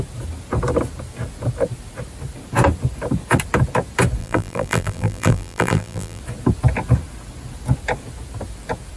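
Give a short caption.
A Craftsman 7 mm hand nut driver tightening small hex-head screws into the plastic dash.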